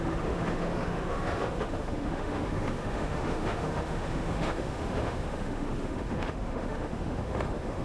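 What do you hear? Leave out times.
Porsche Cayman GT4's flat-six engine under hard acceleration, heard from inside the cabin over wind and road noise.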